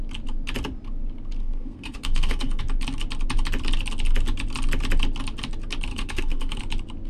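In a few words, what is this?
computer keyboard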